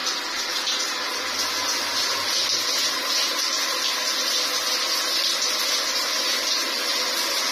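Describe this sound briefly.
Shower water running steadily onto hair and skin, with irregular splashes as hands work through wet dreadlocks.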